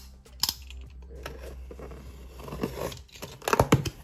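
Utility knife slicing through the packing tape on a cardboard shipping box, with sharp clicks and a long scraping stretch. Near the end there is a louder burst of strokes as a box flap is pulled up.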